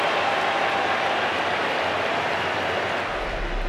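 Stadium crowd noise: a steady wash of many supporters' voices, with no single cheer or chant standing out.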